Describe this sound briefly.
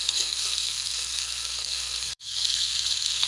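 Carrots, green beans and peppers sizzling in hot oil in a wok as they are stir-fried, with scattered clicks of a spatula against the pan.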